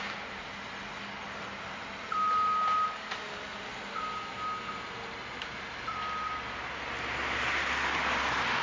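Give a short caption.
John Deere 1470E forestry harvester working, its engine running steadily.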